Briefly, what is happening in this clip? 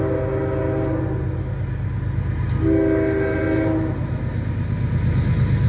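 Diesel freight locomotive's multi-chime air horn sounding a chord.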